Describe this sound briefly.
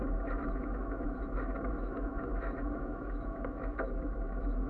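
Steady rumble and hum of a bicycle rolling along asphalt, heard through a handlebar-mounted camera, with wind buffeting low down. Occasional small clicks and rattles come from road bumps.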